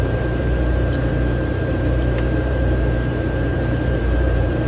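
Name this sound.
machine hum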